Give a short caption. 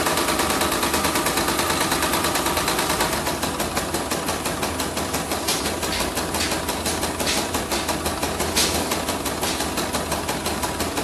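CNY E900/E960 portable computerized embroidery machine stitching steadily, its needle running in a fast even clatter.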